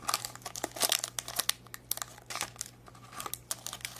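Clear plastic lollipop and candy wrappers crinkling as hands sort through them, in dense, irregular crackles.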